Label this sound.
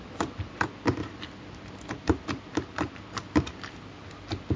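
slime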